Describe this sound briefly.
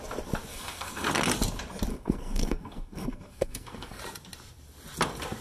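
Scattered clicks, clinks and knocks of tools and parts being handled.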